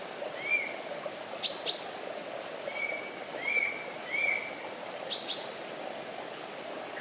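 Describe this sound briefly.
Birdsong: several small birds chirping and calling in short, quick notes and little groups of notes, some sweeping down in pitch, over a faint steady background noise.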